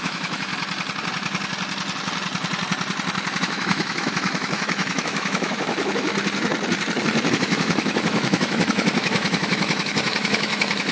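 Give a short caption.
Small fishing boat's stern-mounted engine running steadily under way, with a fast, even beat.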